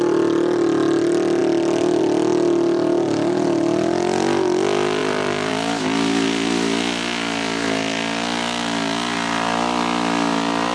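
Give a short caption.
Polaris RZR XP 1000 parallel-twin engine revving under load on a steep dirt hill climb.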